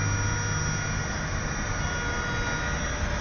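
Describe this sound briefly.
Handheld electric wood router running steadily, its motor whine heard with several overtones above it, as it cuts into a wooden sign.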